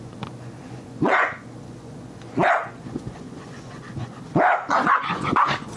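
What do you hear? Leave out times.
A small dog barking during play.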